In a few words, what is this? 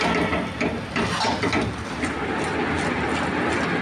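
spatula stirring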